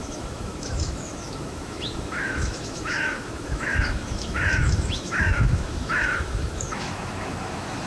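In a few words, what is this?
crow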